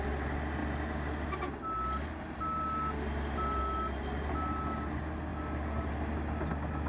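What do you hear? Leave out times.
Heavy earthmoving machine's diesel engine running steadily.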